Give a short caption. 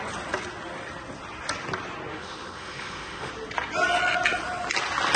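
Hockey goalie's skates scraping and carving on rink ice while moving in the crease. A few sharp knocks of equipment against the ice are heard.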